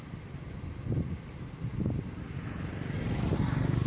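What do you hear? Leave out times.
A motor vehicle passing on a nearby road over a low background rumble.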